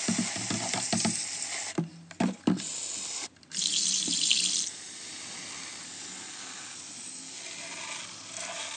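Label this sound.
water spray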